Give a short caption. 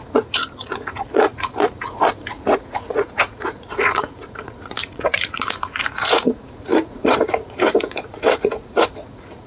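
Chewing and crunching of crispy battered fried chicken smothered in chili sambal, in irregular clusters of short crunches and mouth clicks with brief pauses between.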